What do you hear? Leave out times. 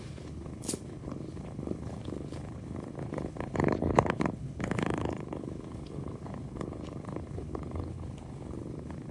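Tabby kitten purring steadily, its purr a low continuous rumble right at the microphone.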